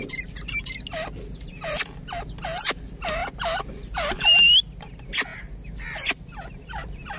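Grey francolins and their chicks calling: a string of short, downward-sweeping chirps, about two a second, with a single rising whistle about halfway through and a few sharp clicks.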